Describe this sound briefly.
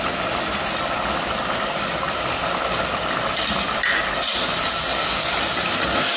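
Lamb mince frying on high heat in a stainless steel pot, sizzling steadily.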